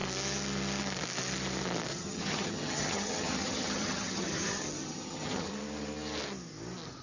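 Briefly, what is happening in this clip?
Stihl FS 91 R two-stroke string trimmer running at high throttle while cutting tall, thick grass, its engine pitch dipping and recovering again and again as the line takes the load.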